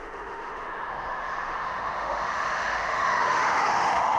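Boeing 747-8 freighter's four turbofan jet engines at takeoff power as it rotates and lifts off. The engine noise swells steadily as the jet comes toward the listener, with a faint whine in it, and is loudest near the end.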